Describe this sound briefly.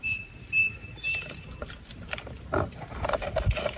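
Soft handling sounds of a clear plastic food container and its lid in grass.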